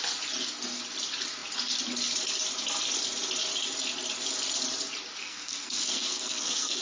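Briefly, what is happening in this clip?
Bathroom tap running as cleansing milk is rinsed off a face with water.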